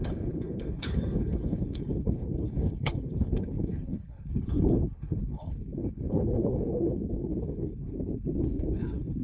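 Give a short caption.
Hi-Lift jack being worked at the corner of a steel shipping container: a run of sharp metal clicks and clanks over a steady low rumble.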